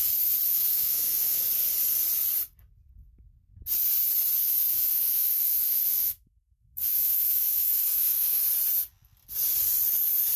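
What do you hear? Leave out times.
Critter siphon spray gun spraying clear gloss Helmsman spar urethane with compressed air.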